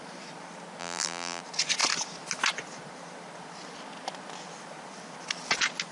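Scattered sharp clicks and taps in a quiet room: one about a second in, a quick run of several around two to two and a half seconds, a faint one past four seconds, and another quick run of four near six seconds.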